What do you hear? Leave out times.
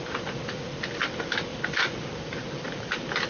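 Utility knife blade pressing and drawing along the seam of a soft plastic USB plug housing to split it open: a few scattered small clicks and scrapes.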